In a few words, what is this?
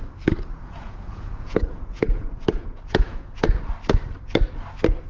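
rubber mallet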